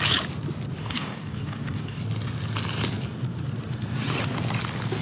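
Plastic wrapper of a string cheese stick being torn open and peeled off by hand, crinkling. It starts with a sharp tearing burst, then comes softer intermittent crinkles.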